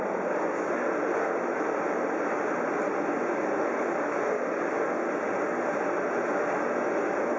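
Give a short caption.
Sausage filling machine running.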